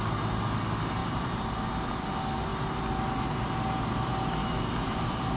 Alyth - Bonnybrook - Manchester, Calgary, AB, Canada - Industrial district